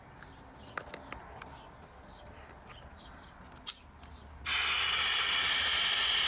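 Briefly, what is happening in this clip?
A few handling clicks over a low background.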